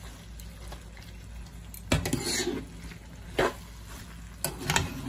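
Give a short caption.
Metal spoon and fork tossing pasta in a non-stick frying pan: scattered clinks and scrapes of metal on the pan.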